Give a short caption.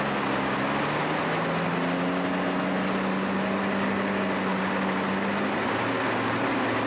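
Heavy farm diesel engines of tractors and a forage harvester running hard under load in mud.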